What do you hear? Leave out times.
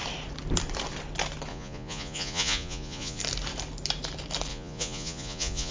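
Thin pink plastic wrapper of an L.O.L. Surprise accessory packet crinkling as it is torn open and handled by fingers, in a dense run of short, irregular crackles.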